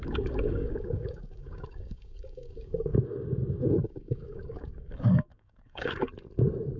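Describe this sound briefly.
Muffled gurgling of water and bubbles, heard as if from underwater.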